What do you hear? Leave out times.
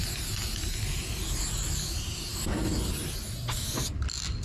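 Aerosol spray-paint can hissing in long bursts, broken by short pauses between strokes, with a few light clicks and knocks.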